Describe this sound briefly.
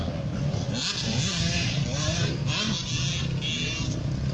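Enduro motorcycle engine running and revving as the bike rides past on the dirt course, with a steady low engine note underneath.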